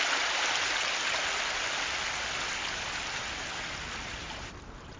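Mountain stream rushing over boulders in a small cascade: a steady hiss of white water that slowly fades, turning duller near the end as its high hiss drops away.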